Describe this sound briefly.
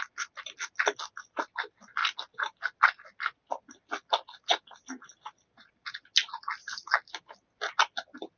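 Close-miked mouth sounds of chewing a fresh rice-paper shrimp spring roll.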